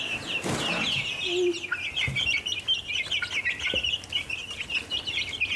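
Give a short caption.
A brood of young chicks peeping continuously: many short, high chirps overlapping one another.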